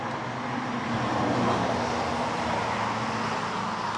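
A motor vehicle passing by: a broad rushing noise with a low engine hum that swells to its loudest a little under two seconds in, then slowly fades.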